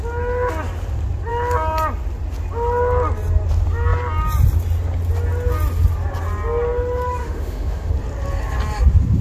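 Cattle mooing: short calls from more than one animal, repeating about once a second at slightly different pitches, over a steady low rumble.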